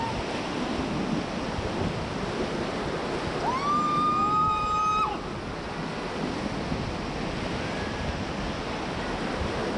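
Whitewater rapids rushing steadily around an inflatable raft. About three seconds in, someone gives a single drawn-out high-pitched yell lasting about a second and a half.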